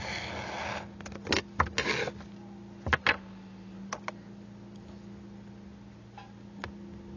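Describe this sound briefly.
Hobby knife blade drawn along a steel ruler, scoring masking tape on a cutting mat.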